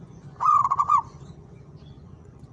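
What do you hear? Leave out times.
Zebra dove (perkutut) cooing.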